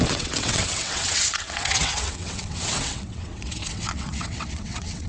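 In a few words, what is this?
cat food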